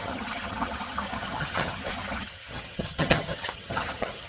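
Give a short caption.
Irregular rustles, clatters and knocks of a split-bamboo sleeping mat being unrolled and laid out on a concrete floor.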